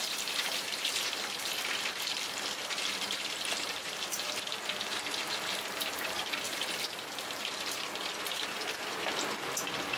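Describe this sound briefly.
Small whole crabs deep-frying in a pot of hot oil: a steady crackling sizzle with scattered small pops.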